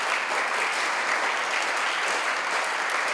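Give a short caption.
Audience applauding, many hands clapping at an even level.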